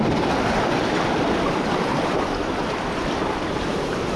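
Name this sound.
waves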